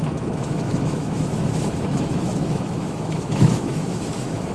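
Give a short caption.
A car driving along a gravel road: steady engine hum with tyre and road noise.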